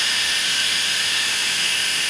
南坑橋, 埔里鎮成功里 - Cicada and Bird sounds
Cicada and Bird sounds
Zoom H2n MS+XY